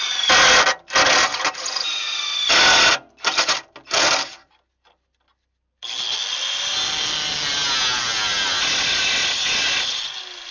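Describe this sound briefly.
Cordless drill run in several short stop-start bursts, drilling into steel flat bar.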